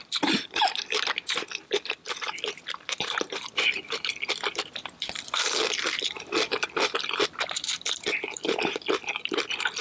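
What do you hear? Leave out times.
Close-miked eating of spicy chicken: crunching bites and wet chewing.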